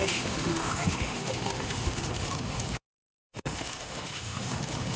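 Water trickling steadily, a low even splashing. About three seconds in, the sound cuts to dead silence for about half a second, then resumes.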